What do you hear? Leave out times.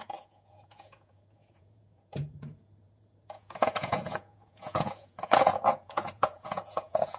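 A long screwdriver wrapped in a cleaning towel scraping and rubbing inside the plastic brush-bar housing of a Dyson vacuum's floor head, in irregular scratchy strokes.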